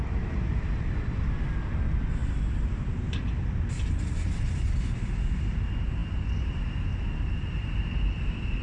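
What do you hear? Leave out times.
Class 701 Aventra electric multiple unit moving slowly away, a low rumble of the train running on the track with a steady high electric whine from its traction equipment and a faint rising tone as it gathers speed.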